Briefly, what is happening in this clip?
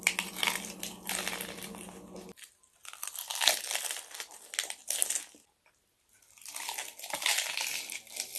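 Eating crisp iceberg lettuce wraps: leaves crinkling as they are folded, bites crunching and wet chewing in irregular bursts.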